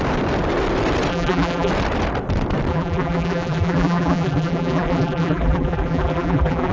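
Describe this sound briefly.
Wind buffeting the microphone aboard a moving boat: a loud, steady rush with deep rumble.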